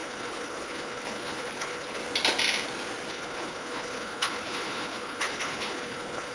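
Computer keyboard typing: irregular key clicks, a quick cluster about two seconds in and a few single clicks later, over a steady background hiss.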